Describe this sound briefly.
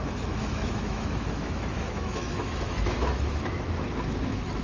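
Crawler bulldozer working: steady diesel engine drone with scattered metallic clanks and the clatter of its steel tracks.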